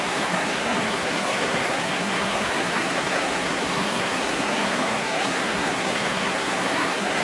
Simpson Lake Spillway, Valley Park, Missouri, USA - Simpson Lake Spillway
Simpson Lake Spillway. Recording of Simpson Lake Spillway